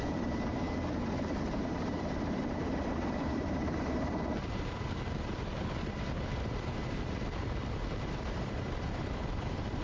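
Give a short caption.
Helicopter noise heard from aboard: a steady, dense rotor and engine din with a constant high whine.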